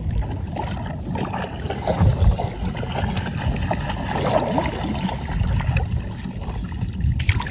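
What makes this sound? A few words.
paddle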